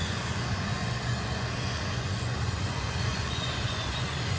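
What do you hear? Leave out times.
Double-stack container freight train rolling past: a steady low rumble of wheels on rail.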